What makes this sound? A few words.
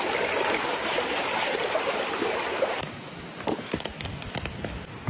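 wood and knife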